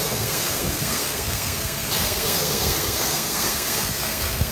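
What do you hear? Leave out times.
Pressure-washer jet hissing steadily as it rinses snow foam and mud off a car's bodywork, rising and falling a little as the lance moves.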